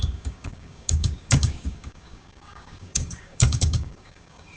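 Keystrokes on a computer keyboard as numbers are typed in: irregular sharp taps in small clusters with short pauses between.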